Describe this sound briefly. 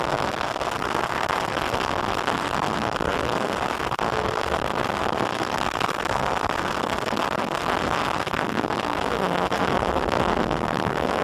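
Dirt bike engine running under way, picked up by a bike-mounted camera's microphone as a steady, harsh, crackling noise with no clear pitch, mixed with wind.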